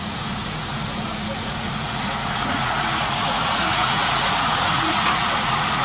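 Shredded pork, onion and peppers sizzling in a hot pot, a steady hiss that grows louder from about two seconds in as lemon juice is poured in.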